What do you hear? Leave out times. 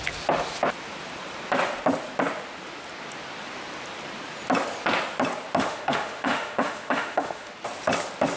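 A hand-held stone pounding food on a wooden cutting board.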